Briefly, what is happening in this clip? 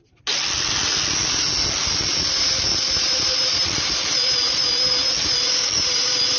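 Angle grinder running with a high steady whine as its disc grinds the steel jaw of a rusty adjustable wrench held in a bench vise.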